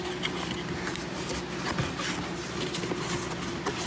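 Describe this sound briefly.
Light rustling and a few faint taps of a cardboard box being opened by hand, over a steady low hum.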